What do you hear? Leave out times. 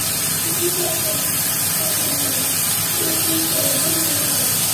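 Shrimp and potato sambal sizzling steadily in an aluminium wok.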